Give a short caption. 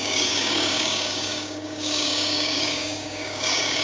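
Wood lathe running with a steady hum while a hand-held tool rasps against the spinning wood in repeated passes, broken by short gaps.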